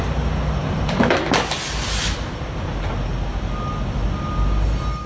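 A car tyre rolls onto a plastic jug, which gives way with a few sharp cracks and a short crunch about a second in, over the steady low rumble of the car.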